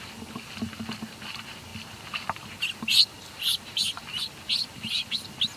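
Short high-pitched animal chirps repeated about three times a second, starting about two and a half seconds in, over a faint steady high tone.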